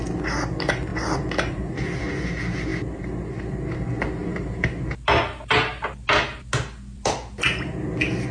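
Skincare tubes and jars set down one after another on a bathroom countertop: soft handling noises at first, then about seven sharp clacks in quick succession in the last few seconds, over the low steady hum of a room heater.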